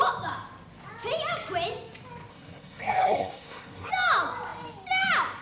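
A child's voice giving a string of short, high cries, each sliding steeply down in pitch, about six of them roughly a second apart.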